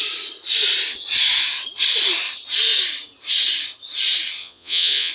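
Homemade plastic-disc string spinner (whirligig) whirring as its twisted string is pulled and relaxed. It makes about eight pulses of a high whir, roughly one and a half a second, each swelling and fading as the disc speeds up and slows.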